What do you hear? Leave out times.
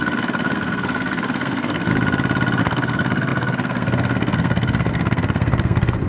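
Single-cylinder Kubota ZT140 diesel engine of a two-wheel walking tractor running steadily under load as it hauls a trailer of rice sacks through sticky mud.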